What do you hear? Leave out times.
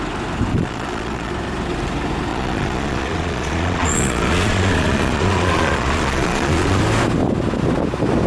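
Single-deck diesel bus idling at a stop.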